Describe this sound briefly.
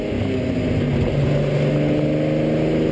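Nissan 260Z vintage racecar's engine running hard on track, heard from the cockpit.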